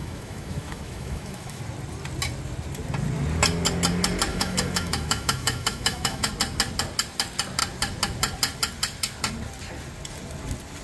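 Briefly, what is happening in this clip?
Scallion pancakes sizzling on a flat-top griddle.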